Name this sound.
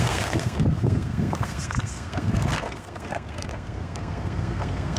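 food tray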